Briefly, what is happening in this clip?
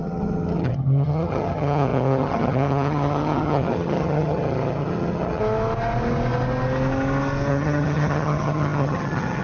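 Infiniti Q50 with catless downpipes and a custom exhaust, heard from inside the cabin during a full-throttle acceleration run.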